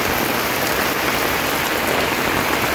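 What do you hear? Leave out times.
Heavy rain pouring down, a loud, steady hiss of drops splashing on wet ground and standing water.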